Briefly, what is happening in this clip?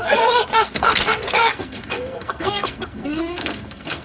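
Freedom Ranger meat chickens clucking as they are lifted from plastic crates.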